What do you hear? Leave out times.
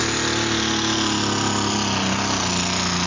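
Super stock pulling tractor's engine at full power, pulling a weight-transfer sled down the track.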